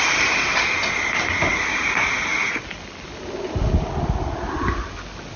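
A long draw on a rebuildable vape mod: a steady airflow hiss with coil sizzle and a couple of sharp crackles, lasting about three seconds. About a second later comes a softer breathy exhale of the vapour.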